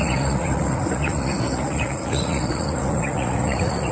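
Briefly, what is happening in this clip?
Insect chorus: a steady high-pitched drone.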